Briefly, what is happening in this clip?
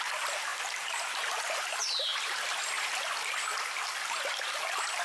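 Steady running water of a small stream.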